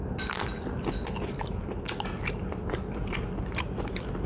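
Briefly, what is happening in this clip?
Close-up eating sounds.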